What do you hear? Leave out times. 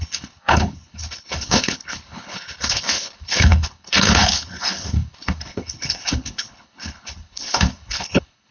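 Cardboard delivery box being cut open with a knife and torn apart.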